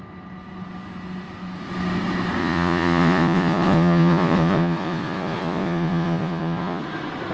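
NS Sprinter (SGM) electric multiple unit passing close at speed: the rush of the train and its wheels on the rails builds about one and a half seconds in, is loudest for a couple of seconds, then eases as it moves away. A level-crossing bell rings steadily throughout.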